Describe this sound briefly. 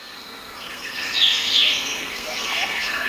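Birds chirping.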